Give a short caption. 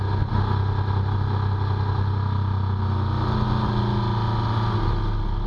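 Motorcycle engine running steadily while riding along, its pitch stepping down and back up several times.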